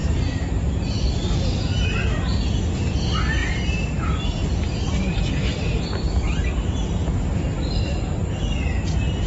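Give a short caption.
Many small birds chirping in short, scattered calls over a steady low rumble of background noise.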